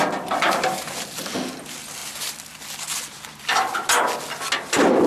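Short metallic clinks and knocks with straw rustling as a gloved hand works at the side mechanism of a broken-down tractor-drawn round baler, with a louder thump near the end.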